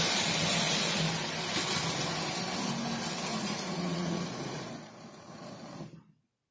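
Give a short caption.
Model train running around its track.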